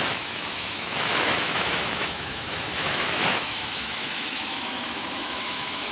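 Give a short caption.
Paint spray gun hissing as it sprays a metal door.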